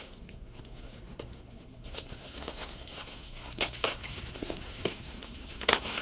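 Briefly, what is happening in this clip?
Hands handling trading cards and their packaging: crinkling and tearing of wrapper and plastic, with scattered sharp taps and clicks and several longer stretches of rustling.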